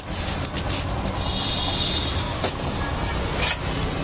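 Steady low rumble of street traffic and running engines, with a few light clicks and knocks over it.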